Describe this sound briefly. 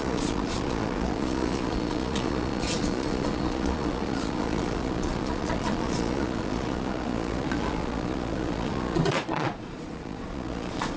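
Melted butter sizzling in a heated electric skillet, a steady hiss with small crackles.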